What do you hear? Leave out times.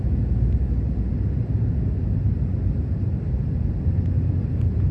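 Steady low rumble of engine and airflow noise inside a passenger airliner's cabin as it descends on approach to landing.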